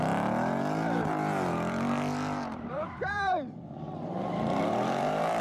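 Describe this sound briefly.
Ford Mustang 5.0 V8 doing a burnout in its own tyre smoke, the engine revving up and down again and again as the rear tyres spin.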